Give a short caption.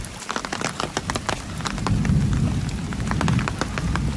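Heavy rain falling, with many sharp raindrop taps close to the microphone over a steady hiss.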